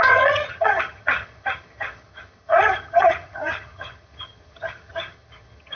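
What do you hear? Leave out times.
Pit bull making short, high, nasal whines and grunts in a quick series while it hangs from a springpole rope by its jaws and bounces.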